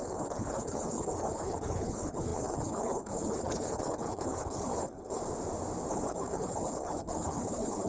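Steady high-pitched drone of insects, with an even rushing noise underneath and a faint tick about three and a half seconds in.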